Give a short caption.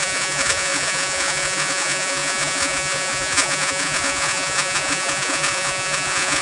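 Harsh noise wall: a loud, unbroken mass of distorted static across every pitch, with steady droning bands underneath.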